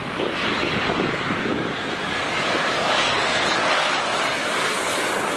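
Boeing 737 jet airliner flying low overhead, a steady jet roar that builds to its loudest about two and a half to three and a half seconds in and then eases a little.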